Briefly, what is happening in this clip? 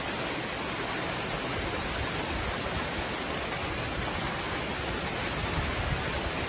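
Hailstorm: hail and heavy rain pouring down in a dense, steady hiss.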